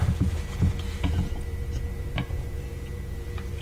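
A few faint, light clicks and taps from a metal tube cake pan being handled and lifted off a freshly turned-out pound cake, mostly in the first second and a half with one more a little past the middle, over a faint steady hum.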